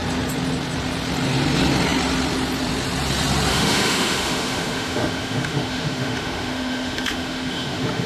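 A vehicle passing by, its noise swelling over the first four seconds and then fading, over a steady low hum. One sharp click sounds near the end.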